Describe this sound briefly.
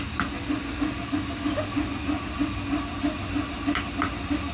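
Pushbutton keys on a DSKY replica keypad clicking as they are pressed and released.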